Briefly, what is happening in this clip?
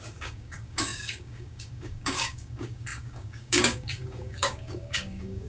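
Metal spoon scraping and tapping against a stainless steel bowl of rice in water: about six separate short scrapes and clinks.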